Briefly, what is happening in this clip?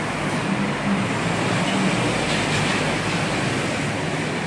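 Steady road traffic noise from a busy street: car and motorbike engines and tyres blending into a continuous rush.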